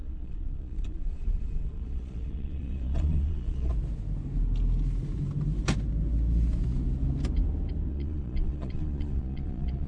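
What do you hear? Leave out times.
Car engine and road rumble heard from inside the cabin while driving slowly in heavy traffic.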